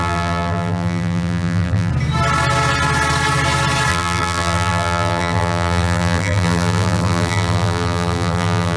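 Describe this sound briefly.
Diesel freight locomotive's horn sounding three blasts for a grade crossing.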